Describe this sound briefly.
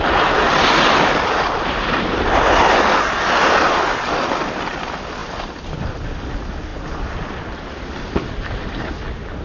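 Wind rushing over the microphone of a skier's action camera during a downhill run, mixed with skis hissing and scraping over groomed snow.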